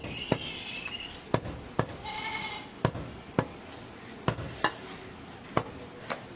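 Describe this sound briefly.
Heavy butcher's knife chopping goat meat on a wooden block: about a dozen sharp, uneven strikes of the blade through the meat into the wood.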